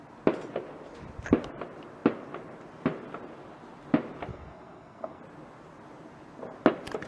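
Aerial fireworks bursting: a string of sharp bangs at uneven gaps of about a second, with a quick pair of bangs near the end.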